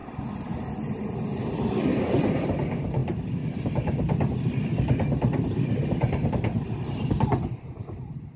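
Electric-locomotive-hauled passenger train passing close by, its wheels clattering rhythmically over the rail joints. The sound drops off sharply near the end as the last coach goes past.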